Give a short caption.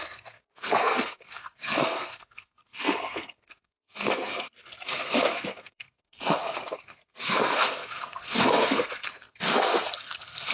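Muddy water being bailed out of a mud hole with a steel bowl.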